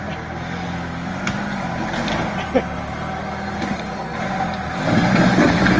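Jeep engine running at low revs as the vehicle crawls over rocks, with a few light knocks, then rising louder with more throttle about four and a half seconds in.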